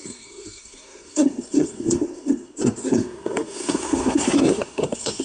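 Hands twisting and working a Raceseng shift knob onto the gear lever's threaded shaft: a run of irregular rubbing and scraping handling noises with small clicks, starting about a second in.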